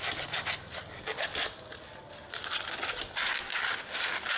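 Scouring pad scrubbing dish gel over the mesh of a plastic tea strainer: quick, irregular scratchy rubbing strokes, with a short pause about two seconds in.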